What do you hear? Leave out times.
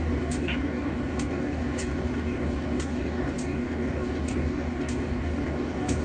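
EMD GP7 diesel-electric locomotive's 567-series two-stroke V16 engine idling steadily.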